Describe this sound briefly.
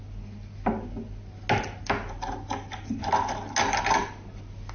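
Record cast-iron G-cramp being wound tight by hand.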